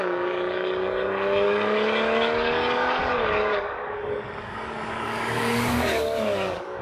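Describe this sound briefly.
BMW M240i's turbocharged inline-six through a G-Power Deeptone stainless-steel exhaust, accelerating hard. Its note climbs and drops again and again through several upshifts.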